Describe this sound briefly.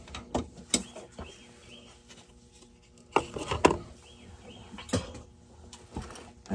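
Scattered light clicks, clinks and knocks of the plastic and metal parts of a RedMax GZ360 chainsaw and of hand tools being handled on a workbench during its teardown, with a few louder clusters of knocks.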